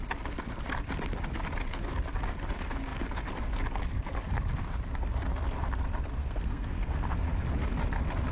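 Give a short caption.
Mountain bike ridden fast over rough trail, heard from an on-bike action camera. Wind rumbles on the microphone, and the tyres and rattling bike make a dense, continuous patter of small knocks.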